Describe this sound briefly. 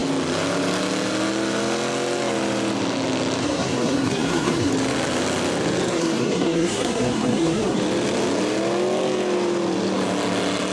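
Big mud-truck engines revving hard over and over.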